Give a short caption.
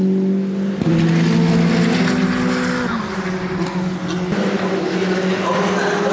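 W Series Tatuus F3 race cars with turbocharged four-cylinder engines, accelerating past at full throttle.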